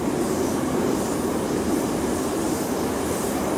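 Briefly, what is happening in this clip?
Metro train heard from inside the passenger car.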